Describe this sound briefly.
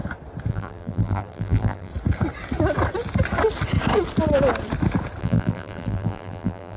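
Hoofbeats of a ridden horse on a dirt and grass track, as a run of quick strikes.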